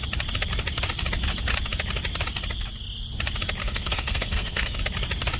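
Insects chirring: a steady, rapid ticking of about ten pulses a second over a high ring, breaking off briefly about halfway through.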